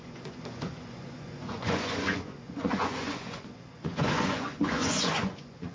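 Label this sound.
plastic tub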